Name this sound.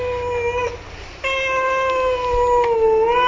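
cat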